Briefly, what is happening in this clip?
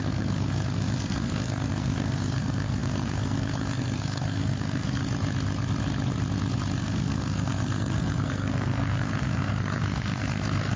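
Merlin V12 piston engines of Spitfire and P-51 Mustang warbirds idling on the ground with propellers turning, a steady deep rumble.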